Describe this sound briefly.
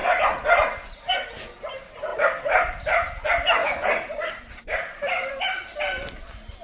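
A pack of dogs barking repeatedly, short barks following one another in quick runs.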